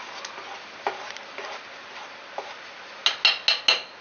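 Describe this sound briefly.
Metal spoon stirring milk-and-rice kheer in a metal pot, with soft scrapes and light clicks.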